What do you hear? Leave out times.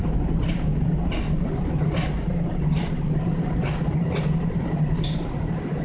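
Sacramento light rail train running, heard from inside the car: a steady low rumble and hum with scattered clicks from the wheels over the track.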